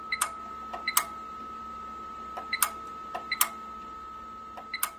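Sharp mechanical clicks in quick clusters of two or three, about every second, over a steady high-pitched whine and a faint low hum.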